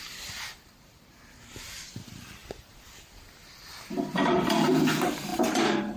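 Steel ammo box handled and its lid unlatched and swung open: faint handling and a few ticks at first, then a loud burst of metal clattering and scraping about three and a half seconds in that lasts about two seconds.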